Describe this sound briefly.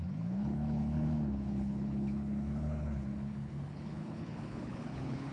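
Lamborghini Aventador SVJ V12 and Mercedes-AMG GT Black Series V8 pulling away at low speed in traffic.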